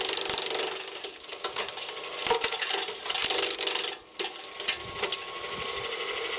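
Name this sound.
wood chipper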